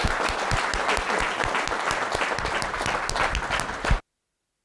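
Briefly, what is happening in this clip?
Audience applauding, with many individual claps heard over a steady patter.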